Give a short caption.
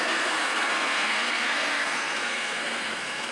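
Electric-hauled passenger train running past and receding.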